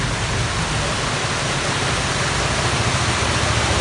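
A car driving slowly through shallow floodwater toward the listener: a steady rushing noise of water and tyres that slowly grows louder as it comes closer.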